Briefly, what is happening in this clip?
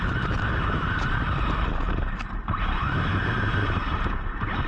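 Arrma Typhon 3S RC buggy driving over dirt, heard from a camera mounted on the car: its brushless electric motor's whine rises again and again as it accelerates, over a steady rush of wind and tyre noise.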